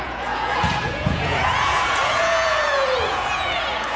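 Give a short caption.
Volleyball being hit and bouncing on a gym floor, several sharp hits through a rally, under continual shouting and cheering from players and spectators.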